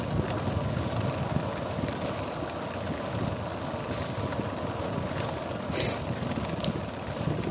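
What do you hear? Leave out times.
A vehicle on the move.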